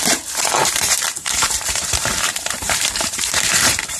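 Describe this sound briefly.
Plastic postal mailer and small zip-lock plastic bags crinkling in irregular rustling bursts as the parcel is cut open and the bags are pulled out.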